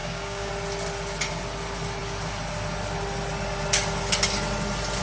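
Vertical feed mixer's electric motor running with a steady hum while ground corn meal pours from its discharge chute. A few sharp clicks and scrapes come about four seconds in and near the end.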